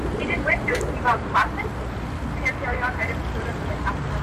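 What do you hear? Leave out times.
Airport ambience.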